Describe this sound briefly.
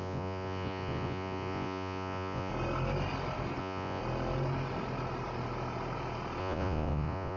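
Two-stroke engine of a 1967 Ski-Doo Olympic snowmobile running as it rides over snow.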